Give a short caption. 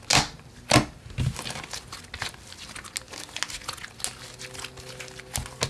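Hands squishing and kneading a soft clay slime with foam beads in it: scattered sticky clicks and pops.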